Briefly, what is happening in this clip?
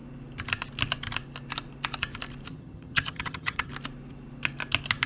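Typing on a Qisan Magicforce Smart 49-key 40% mechanical keyboard with Gateron Brown tactile switches and ABS keycaps: a dense stream of key clicks, broken by a few short pauses, over a low steady hum.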